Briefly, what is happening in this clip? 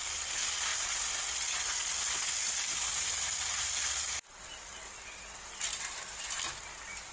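Sliced chilies, tomato and shallots sizzling loudly in hot oil in a wok.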